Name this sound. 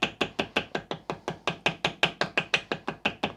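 hammer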